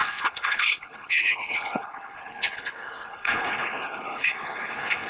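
Resin diamond-painting drills rattling and sliding across a grooved plastic sorting tray as it is shaken, in several short bursts. Then, about three and a half seconds in, two sharp taps a second apart as drills are pressed onto the canvas.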